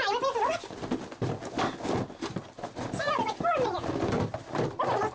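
Cardboard boxes being shifted and set down, with a run of knocks and scuffs. Twice a high, wavering, wordless squeal of a voice is heard: once near the start and again about three and a half seconds in.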